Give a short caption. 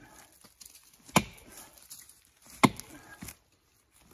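Felling axe chopping into the trunk of a standing red oak.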